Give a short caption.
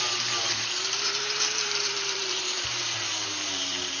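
Angle grinder with a sanding disc, its speed set by an inline 240-volt dimmer switch.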